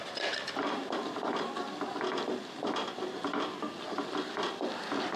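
Wooden spatula stirring thick ground red chilli paste into fried onions and garlic in a kadai: faint, irregular scraping with light taps against the pan.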